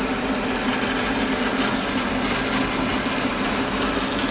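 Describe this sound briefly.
Bandsaw running.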